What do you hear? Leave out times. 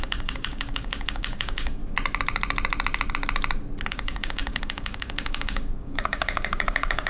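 Fast typing on a KBD67 custom mechanical keyboard with lubed and filmed NovelKeys Cream linear switches in an aluminium plate and GMK keycaps: a dense run of keystrokes with brief pauses.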